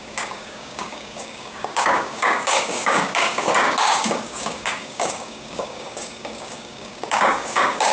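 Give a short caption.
Table tennis ball clicking off paddles and the table in fast loop-and-counterloop rallies, in three bursts of rapid hits. Before the first rally comes a run of single ball bounces that come closer and closer together.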